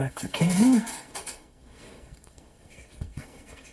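Laser-cut wooden model parts knocking and clattering as they are handled and set down on a work mat, loudest in the first second and a half. A short wavering hum from a person's voice sounds under the clatter.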